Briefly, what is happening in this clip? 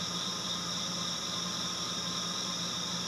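Steady, unchanging hiss with a constant low hum and several high steady tones layered over it.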